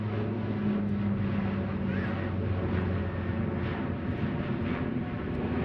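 Airliner passing close, a steady loud rush of engine noise with a low hum that drops slightly in pitch as it goes by.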